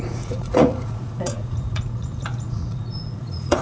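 Walk-behind tractor's small engine idling with a steady low hum, with one sharp knock about a second in and a few faint ticks.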